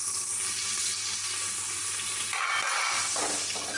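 Chopped onions and whole spices sizzling steadily in hot oil in an aluminium pressure cooker, with a spoon stirring them in the pan; the onions have just gone in to fry.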